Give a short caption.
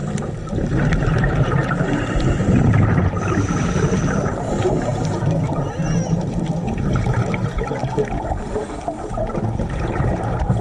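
Scuba diver breathing through a regulator underwater: a steady bubbling rumble.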